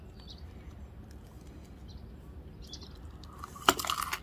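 A person biting into a pancake wrap filled with egg and bacon: a short cluster of sharp clicks and crunches about three and a half seconds in, against otherwise quiet background.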